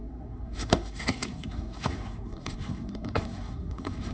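Cardstock trading cards being thumbed through one by one in the hands, giving faint, irregular clicks and slides as card edges flick past each other, over a steady low hum.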